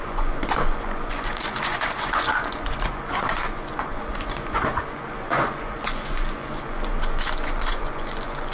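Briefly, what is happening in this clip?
Foil wrappers of Panini Chronicles Draft trading card packs being torn open and crinkled by hand, in scattered sharp crackles and rustles.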